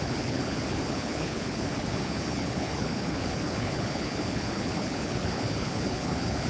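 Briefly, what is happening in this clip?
Tropical forest ambience: a constant high insect drone over a steady, even rushing noise.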